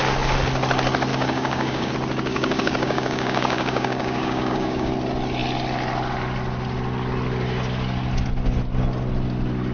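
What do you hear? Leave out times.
Robinson R44 helicopter in flight just after takeoff: the steady beat of its two-blade main rotor over the drone of its six-cylinder Lycoming piston engine.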